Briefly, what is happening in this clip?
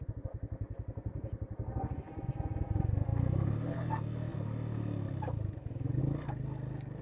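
Small motorcycle's engine running at low, uneven revs while riding downhill on a rough road, with scattered small clicks and rattles from the bike.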